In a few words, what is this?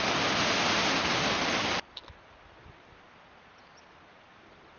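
stream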